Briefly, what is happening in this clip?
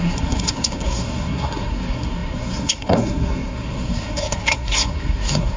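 Hands pulling a plant up out of its soil: scattered small clicks and knocks of handling.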